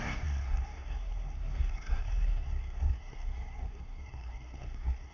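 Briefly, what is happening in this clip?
Dirt bike engine running as the bike is ridden over a rough trail, with clattering and scraping from the bike bouncing over rocks and brush.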